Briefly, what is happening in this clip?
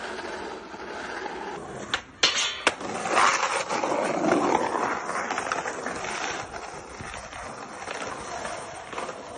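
Skateboard sounds.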